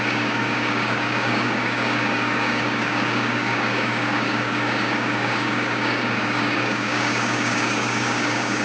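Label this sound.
metal lathe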